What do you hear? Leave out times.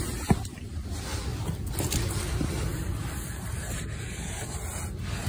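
Handling of a plastic motor-oil jug.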